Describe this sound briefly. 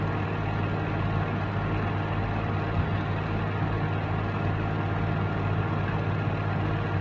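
Steady low machine hum with a faint hiss over it.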